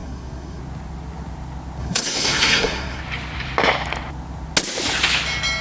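A single shot from a bolt-action precision rifle about two seconds in, a sharp crack with a trailing echo. A second, similar sharp crack comes about two and a half seconds later.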